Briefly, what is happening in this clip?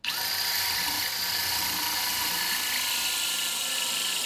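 Cordless drill spinning a diamond-grit hole saw, grinding into a concrete block.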